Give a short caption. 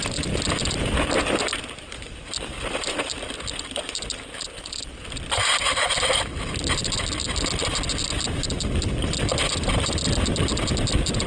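Mountain bike descending a dirt singletrack, heard from a helmet-mounted camera: wind rushing over the microphone, with the tyres on dirt and the bike rattling.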